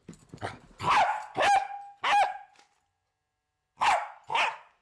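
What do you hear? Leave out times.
Corgi barking repeatedly in short runs of two or three sharp barks.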